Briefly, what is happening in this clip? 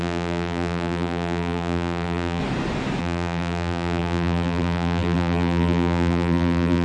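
Airbus A330-323 airliner's two Pratt & Whitney PW4000 turbofans at takeoff thrust, heard as a steady deep rumble and rush as the jet climbs away.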